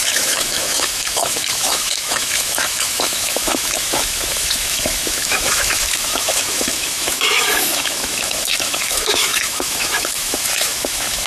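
Close-up chewing and crunching of a pounded cucumber salad: many irregular wet clicks and crunches, with a louder rustling swell of noise about halfway through.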